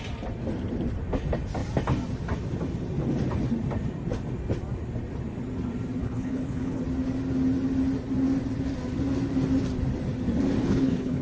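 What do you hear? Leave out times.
Passenger train running on the rails, wheels clattering over the rail joints under a steady rumble.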